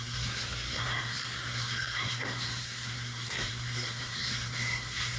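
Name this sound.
emery cloth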